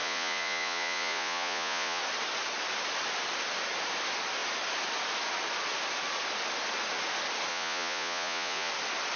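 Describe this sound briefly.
Steady rush of white water churning through a river rapids ride channel.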